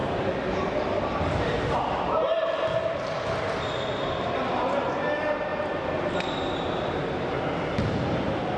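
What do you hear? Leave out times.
A basketball bouncing on a wooden gym floor and sneakers squeaking on the court during play, with players' voices, all echoing in a large hall.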